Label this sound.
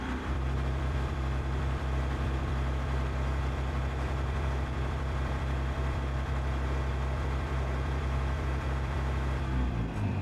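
diesel engine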